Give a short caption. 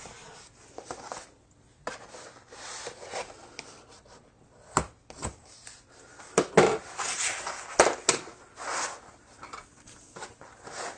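Hands rubbing and creasing a large sheet of heavyweight gessoed watercolour paper, the stiff sheet rustling irregularly as it is pressed, lifted and flexed.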